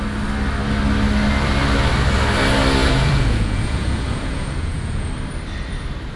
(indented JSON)
{
  "title": "Zhongzheng Rd., Shilin Dist., Taipei City - Traffic sound and pedestrian",
  "date": "2016-12-28 16:25:00",
  "description": "Traffic sound, pedestrian",
  "latitude": "25.09",
  "longitude": "121.52",
  "altitude": "12",
  "timezone": "GMT+1"
}